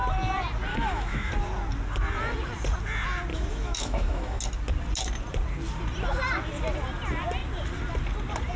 Utena, Lithuania, another kids playground
Quarantine is still in action in Lithuania, however people are people and kids playgrounds are full of kids. Sennheiser ambeo headset recording.